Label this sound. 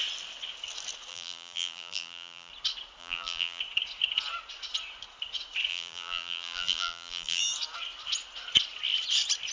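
blackbird flock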